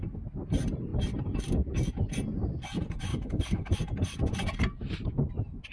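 Hand ratchet wrench clicking in a steady run, about three clicks a second, as the nut on the truck's upper ball joint is backed off.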